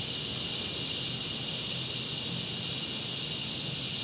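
Loring S-15 coffee roaster running: a steady airy hiss of its circulating hot air, with a faint low hum underneath.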